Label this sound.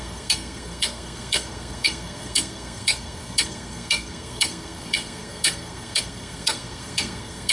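clock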